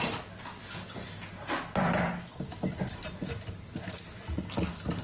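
Irregular clicks and knocks of kitchen bowls and utensils being handled while a cake batter is mixed, with one louder knock about two seconds in.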